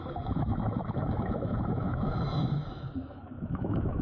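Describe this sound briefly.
Scuba diver breathing through a regulator underwater: a steady rumbling water noise.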